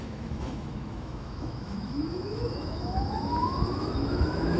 Sound effects > Vehicles
Tram driving near station at low speed in Tampere. Recorded with iphone in fall, humid weather.